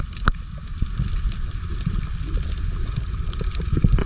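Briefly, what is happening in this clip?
Underwater water noise heard through a diver's camera.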